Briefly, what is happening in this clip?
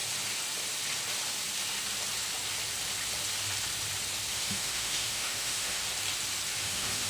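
Steady rain-like hiss with no clear pattern.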